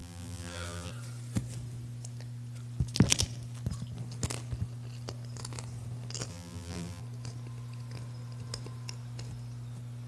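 Steady low hum with a handful of soft clicks and knocks, the loudest a little over two and a half seconds in, from a priest handling the host and chalice at the altar as he receives Communion.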